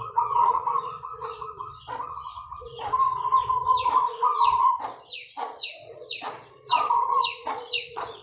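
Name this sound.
zebra dove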